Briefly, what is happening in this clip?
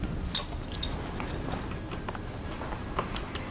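Sharp plastic clicks and taps, about half a dozen spread unevenly, as a plastic access cover is pressed and snapped into place on the underside of a laptop.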